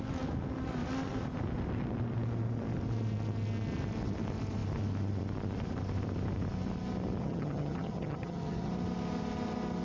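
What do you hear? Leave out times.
DJI Phantom 2 quadcopter's four electric motors and propellers whining in flight, heard close up from the camera on board. Several tones slide up and down in pitch together as the motors keep changing speed to hold position, over a steady rush of wind on the microphone.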